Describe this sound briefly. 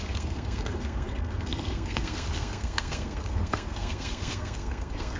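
Clear plastic wrapping on a parcel crinkling and rustling as it is handled and cut open with scissors, with scattered sharper crackles, over a steady rushing background with a low rumble.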